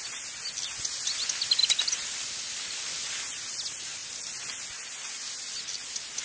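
Steady high-pitched insect trilling, with a few short bird chirps now and then.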